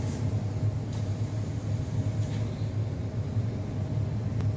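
Bystronic Bysprint laser cutter, retrofitted with a 6 kW fiber laser source, running with a steady low drone as it cuts 15 mm mild steel plate, with a few faint ticks.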